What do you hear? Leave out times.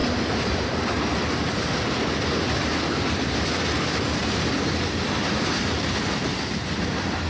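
Long string of empty coal hopper cars rolling by, wheels clacking over the rail joints with some squeal, getting steadily louder.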